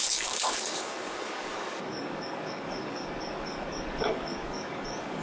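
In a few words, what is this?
paper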